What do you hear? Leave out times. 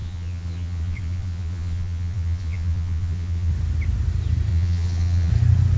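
A low steady rumble that grows louder throughout.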